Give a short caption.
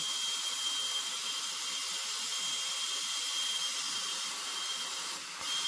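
Hand torch flame hissing steadily as it heats a copper sweat joint for soldering, with a thin high whistle running through it.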